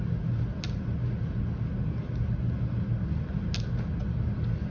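Steady low room hum, with two faint clicks about a second in and again near the end, from beads being handled on a toy counting abacus.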